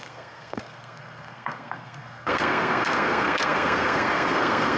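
A small ceramic dish set down on a wooden shelf with a light knock, and a second faint knock a second later. Then, about halfway through, a sudden cut to steady outdoor rushing noise of wind and the road.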